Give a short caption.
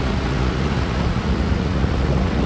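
Cessna 172's piston engine and propeller droning steadily, heard inside the cockpit with air rushing past the airframe, on final approach to land.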